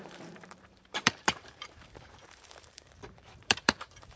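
Pickaxe striking dry, stony earth: sharp, loud blows, a cluster of them a little after one second and two more near the end, as the ground is broken up by hand.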